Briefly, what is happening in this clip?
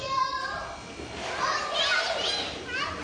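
Many children's voices chattering and calling out at once, a steady hubbub of kids at play in a large indoor room.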